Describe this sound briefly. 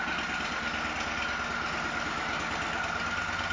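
The 2013 Victory Cross Country Tour's V-twin idles steadily, with an even low pulsing and a steady high whine over it.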